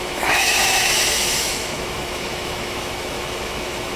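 A person's sharp breath out through the nose: one hiss that starts about half a second in and fades away over about a second and a half.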